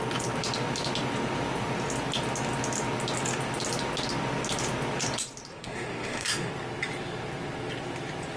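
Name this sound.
kitchen shears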